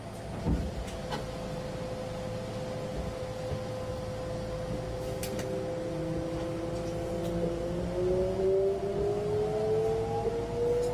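Kintetsu electric train's traction motors whining as it pulls away, heard inside the car. A steady tone gives way about halfway through to several tones rising in pitch together as the train gathers speed. There is a single thump about a second in.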